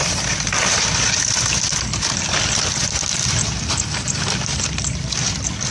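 Dry leaf fronds rustling and crackling as they are handled and laid over a basket fish trap. The crackling is busiest in the first half.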